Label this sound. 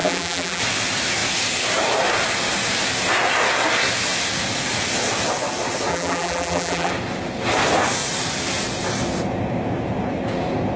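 CNC router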